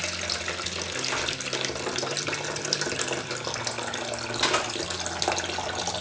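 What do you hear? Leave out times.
Water pouring out of a glass jar through a perforated lid into a plastic bowl and splashing steadily.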